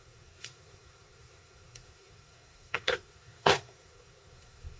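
Sharp clicks and snaps from electrical tape and small model-locomotive parts being handled by hand: five separate clicks, the three loudest close together a little past the middle.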